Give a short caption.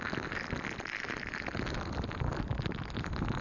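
Clothing and body rubbing and pressing directly on a binaural microphone.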